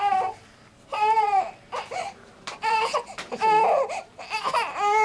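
Two-month-old baby crying in a run of about six short, high wails, each under a second, with brief breaths between them.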